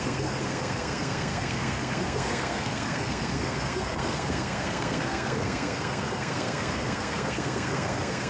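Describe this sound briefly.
River water flowing steadily.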